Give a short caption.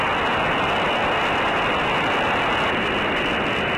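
Steady, loud engine and rushing-air noise of a Senior Telemaster radio-control model airplane in flight, picked up close by a camera mounted on the plane.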